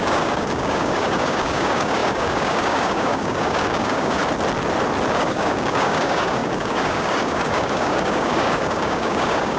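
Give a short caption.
Steady rush of a moving steam train's running noise mixed with wind buffeting a microphone held out in the slipstream.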